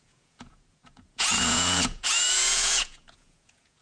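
Hilti 12-volt brushless drill driver run in two short trigger pulls of well under a second each, about one and a half seconds in and again just after two seconds, its motor whine steady in pitch; the first pull has a low rumble beneath the whine.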